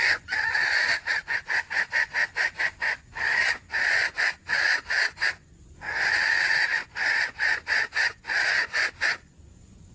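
Red junglefowl hen cackling, a hen's call to draw a rooster: two runs of calls, each mixing a few longer notes with quick short clucks at about four a second, with a short break about five and a half seconds in.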